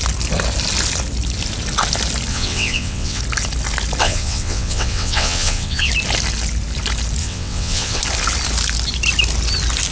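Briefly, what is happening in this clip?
Hands squelching and sloshing through wet mud and muddy water while digging out a hole to feel for eels, a steady run of small wet splats and gurgles.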